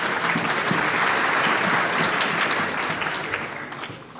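A congregation applauding, the clapping dying away near the end.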